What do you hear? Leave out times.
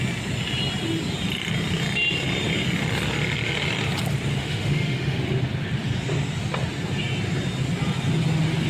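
Street traffic running steadily.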